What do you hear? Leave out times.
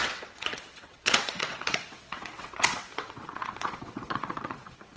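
A moist, crumbly bread batter of vegetables, grains and flour being mixed by hand in a stainless steel bowl: continuous rustling and squelching, with scattered sharp taps against the bowl.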